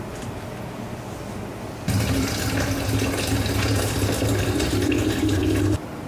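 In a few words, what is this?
pouring water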